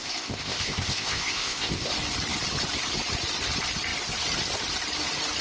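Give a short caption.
Tiered stone fountain running, water splashing and trickling steadily into its basin.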